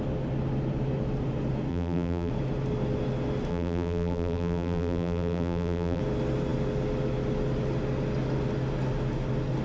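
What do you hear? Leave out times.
Combine harvester running steadily while harvesting barley.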